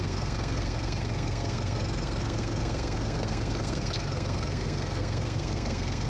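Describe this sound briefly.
Tractor engine running steadily while a Varmo 600 silage cutter works into the silage in a silo, with a few sharp clicks.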